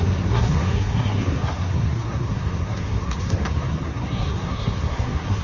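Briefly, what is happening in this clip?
Steady low rumble of street traffic with motorbikes passing, and a few light clicks of wooden chopsticks against a metal frying pan.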